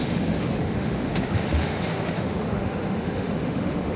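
Steady outdoor noise of wind on the microphone over calm seawater lapping at rocks, with a few faint ticks.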